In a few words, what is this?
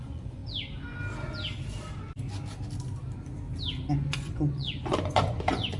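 bird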